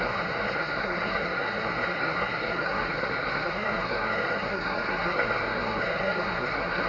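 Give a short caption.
An electric dryer running steadily: a constant rush of air under several steady whining motor tones.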